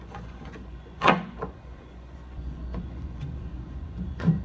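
Hard clicks and knocks of 3D-printed plastic kit pieces and a strip of glass being handled and set on an aquarium's rim. One sharp knock comes about a second in, with a fainter tap just after it. A few light taps follow, and there is another knock near the end.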